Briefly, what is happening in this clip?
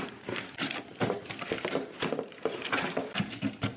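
Cardboard shipping box being opened and unpacked by hand: irregular rustling, tearing and scraping of cardboard with short knocks and clicks.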